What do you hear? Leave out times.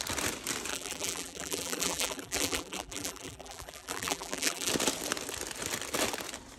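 Plastic crisp packets crinkling as they are handled and pushed into a vending machine's spiral coils.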